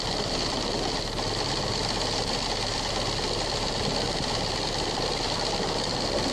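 Film projector running: a steady, fast mechanical clatter from its mechanism, with a low mains hum beneath.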